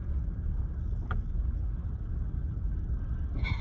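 Low, steady rumble of a vehicle's engine and road noise heard from inside the cab, with a brief higher-pitched sound near the end.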